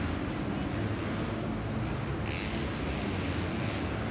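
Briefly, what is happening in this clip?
A pack of motocross bikes racing around an indoor dirt track, many engines revving and running together under the arena roof.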